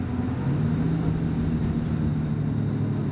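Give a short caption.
Interior of a 2017 Nova Bus LFS diesel city bus under way: the diesel engine's steady drone over constant tyre and road noise.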